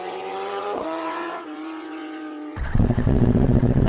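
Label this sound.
motorcycle engine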